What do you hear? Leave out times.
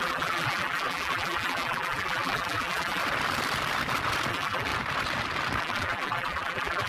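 Steady rush of wind and road noise recorded from a Yamaha Lexi scooter riding at speed.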